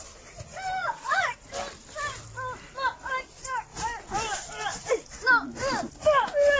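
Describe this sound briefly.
A child's high-pitched voice crying out again and again in short rising-and-falling cries, with no clear words.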